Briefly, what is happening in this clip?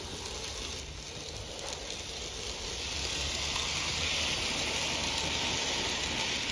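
N-gauge model train, a Kato EF58 electric locomotive hauling old-style passenger coaches, rolling over the track: a steady, even hiss of wheels on rail with a low hum beneath.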